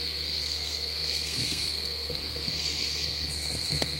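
Crickets trilling in one steady high-pitched chorus, with a faint low hum underneath and a light tick or two.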